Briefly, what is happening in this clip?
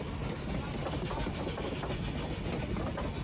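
Durango & Silverton narrow-gauge steam train, double-headed with Southern Pacific No. 18 leading, passing close by: its wheels clatter over the rail joints with a deep rumble.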